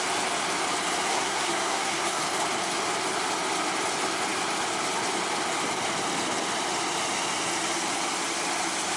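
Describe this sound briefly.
Kubota DC-35 rice combine harvester's diesel engine running.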